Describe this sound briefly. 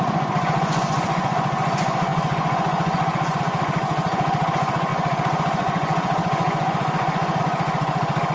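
A small engine running steadily at a constant speed, an even drone that does not change.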